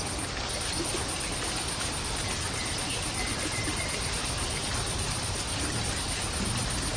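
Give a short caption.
Steady ambient noise: a low rumble and hiss under a continuous high-pitched whine that drops out briefly a few times, with no clear animal call.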